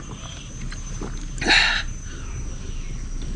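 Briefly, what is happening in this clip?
A man drinking from a plastic water bottle.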